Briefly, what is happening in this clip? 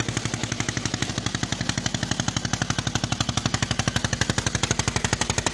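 Diesel engine driving a tubewell pump, its exhaust beating in a fast, steady rhythm, over the rush of water gushing from the outlet pipe and splashing into the channel.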